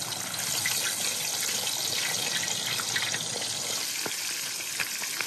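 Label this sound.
frying oil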